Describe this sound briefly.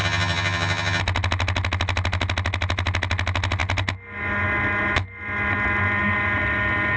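Paintball markers firing in fast, continuous strings of shots.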